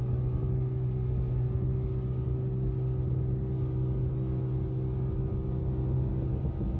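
Speedboat engine running steadily at cruising speed: a constant low drone over the rush of water and wind.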